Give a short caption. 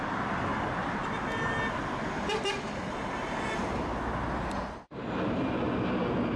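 Heavy trucks driving past with engines running and tyre noise, in several separate passes.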